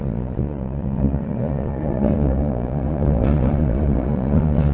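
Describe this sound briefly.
Vienna U-Bahn metro trains running through an underground station, with a steady rumble of wheels on track.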